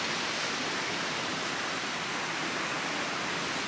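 Steady, even hiss of surf breaking on a sandy beach, with no pauses or swells.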